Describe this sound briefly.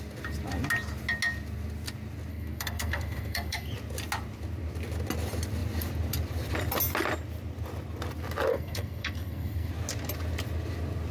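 Scattered clicks of a hand ratchet on bolts.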